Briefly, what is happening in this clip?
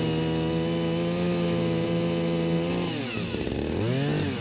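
Makita EA3201S 32 cc two-stroke petrol chainsaw cutting apple-tree branches at high revs.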